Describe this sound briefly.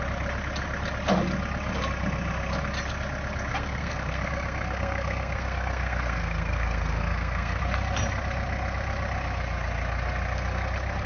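Kubota compact tractor's diesel engine running under load as its front loader works an uprooted tree stump.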